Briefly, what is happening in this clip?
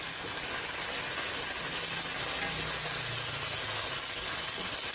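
Pangasius fillet and onions sizzling steadily in a nonstick frying pan. A spatula scrapes and taps against the pan a few times.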